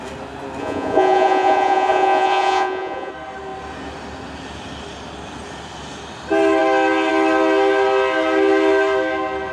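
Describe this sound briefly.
A train running by with steady rumble and wheel noise.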